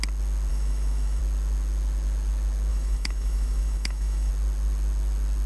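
Four clicks of a computer mouse button, irregularly spaced, over a steady low electrical hum and hiss.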